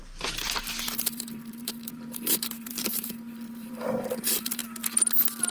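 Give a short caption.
Paper bags being handled and cut on a paper trimmer: scattered light clicks, taps and paper rustles, over a faint steady low hum.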